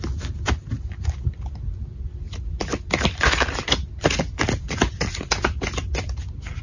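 Tarot cards being handled and shuffled by hand: a run of quick, irregular card flicks and snaps, coming in clusters a little under three seconds in and again through the middle to late part.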